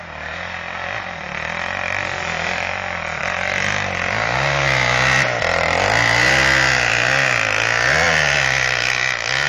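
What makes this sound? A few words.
dirt bike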